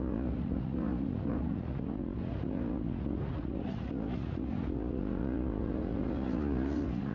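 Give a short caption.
Dirt bike engine running hard off-road, its pitch rising and falling continually as the throttle is worked.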